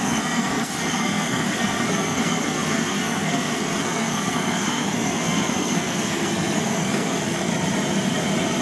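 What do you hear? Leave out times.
Copper blowtorch burning steadily with an even rushing flame, held against a goat carcass to singe off its hair.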